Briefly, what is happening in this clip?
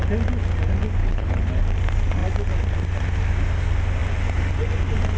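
Steady wind rumble on the microphone over a haze of rain and city traffic noise, with faint ticks and faint, indistinct voices.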